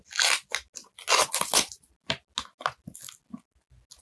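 Clear plastic blister pack of a new SSD being pried open and its paper backing torn: irregular crinkling and crackling, busiest in the first two seconds and thinning out to a few scattered crackles after.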